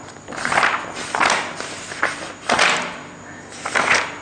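Pages of a paper book being leafed through: four short rustling swishes about a second apart.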